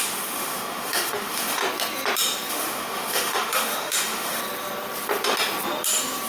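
Metal spoon mixing raw beef tartare in a glass bowl, clinking against the glass in irregular sharp clicks, several a second at times.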